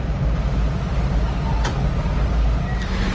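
Low, steady rumble on a car ferry's vehicle deck, with wind buffeting the microphone. A steady low engine drone joins in about two and a half seconds in.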